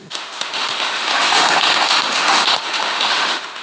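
Audience applauding. The clapping starts a moment in, builds over the first second or so, and dies away near the end.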